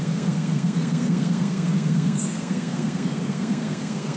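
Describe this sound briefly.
Steady low background rumble of open-air noise, with a few faint, brief bird chirps over it.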